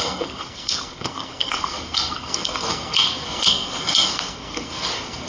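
Close mouth sounds of a person biting and chewing braised octopus: a string of sharp wet smacks and clicks, about two a second, loudest a little past the middle.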